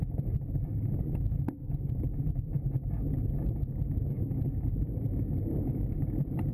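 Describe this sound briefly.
Mountain bike rolling fast over a leaf-covered dirt trail, heard through a handlebar-mounted camera: a steady, loud low rumble of tyre and frame vibration mixed with wind on the microphone, broken by a few sharp knocks.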